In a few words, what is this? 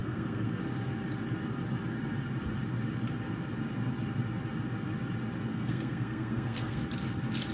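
air fryer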